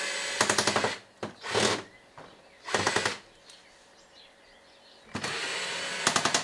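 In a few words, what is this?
cordless drill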